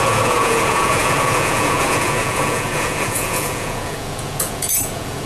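Milling machine motor and spindle running down after being switched off, the hum fading over about four seconds. Two light metallic clinks near the end.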